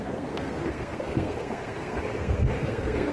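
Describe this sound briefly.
Wind buffeting the microphone.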